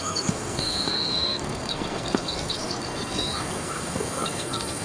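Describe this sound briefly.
Forest bird and insect ambience.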